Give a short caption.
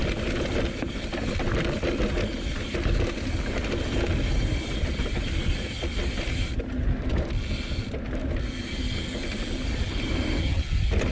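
Mountain bike ridden along dirt singletrack: the rear hub's freehub ratchet buzzing as the bike coasts, over steady tyre noise on dirt and leaves and the rattle of the bike. A constant low wind rumble runs underneath.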